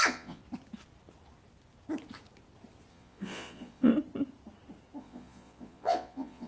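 Puppies yipping and whining as they play-wrestle: a few short high yelps that slide sharply down in pitch near the start and again near the end, with lower short grunts and whines in between.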